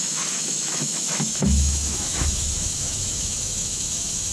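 Knocks and handling noise from work on an asphalt-shingle roof: one sharp thump about one and a half seconds in, followed by a low rumble and a few softer knocks, over a steady high hiss.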